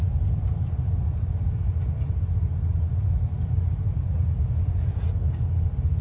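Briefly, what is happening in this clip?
Steady low rumble of an intercity passenger train running at speed, heard from inside the carriage, with a faint steady hum above it.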